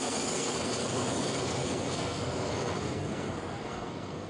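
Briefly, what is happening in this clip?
Airbus A320 jet airliner climbing out after takeoff. It makes a loud jet roar with a high whine that falls in pitch as it passes.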